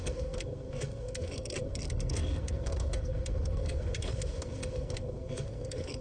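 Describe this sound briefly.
Small car's engine idling with a low rumble and a steady hum, with scattered irregular clicks over it.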